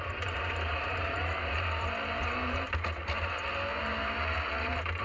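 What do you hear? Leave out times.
Inside the cabin of a Talbot Sunbeam rally car.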